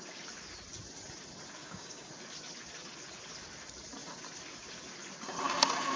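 Steady faint water noise on an open stretch of reedy water where an otter swims. A louder sound lasting just under a second comes about five and a half seconds in, with one sharp click at its peak.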